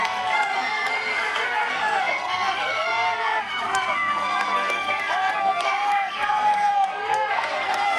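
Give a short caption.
Trackside crowd cheering and shouting for runners finishing a 1600 m race, many voices overlapping without a break.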